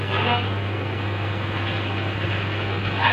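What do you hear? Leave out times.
Indistinct voices in the background over a steady low hum.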